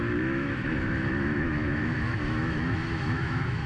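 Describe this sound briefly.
250 cc motocross bike engine heard close up from an onboard camera, revving hard and dropping back over and over as the throttle is worked through the lap.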